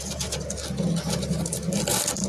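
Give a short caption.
Fingers crushing and breaking chunks of freezer frost.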